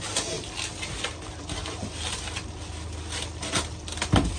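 Kitchen handling sounds: scattered light taps and rustles, with one louder knock about four seconds in, over a low steady hum.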